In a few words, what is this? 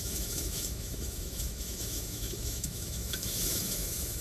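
handling noise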